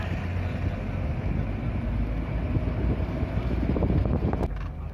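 Steady low rumble of a moving vehicle, with wind on the microphone. A few sharp knocks or rattles come about three and a half to four and a half seconds in.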